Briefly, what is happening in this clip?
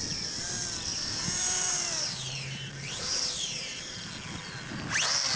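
Electric motor and propeller of a small JJRC W01-J3 RC Cub foam plane whining in flight on its landing approach, its pitch rising and falling several times.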